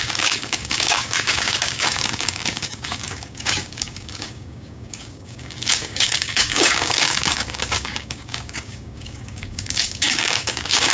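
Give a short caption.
Trading card pack wrappers being torn open and crinkled by hand, in repeated bursts of tearing and crackling with short pauses between packs.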